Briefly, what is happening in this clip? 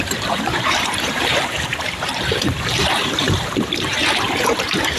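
Water splashing and trickling against the hull and outrigger floats of a sailing kayak under way, in an uneven run of small splashes.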